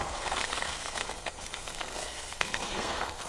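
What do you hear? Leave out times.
Reformed gym chalk crunching and crumbling in the hands, with the powder and small lumps sifting through the fingers and pattering back onto the pile, a steady dry crackle.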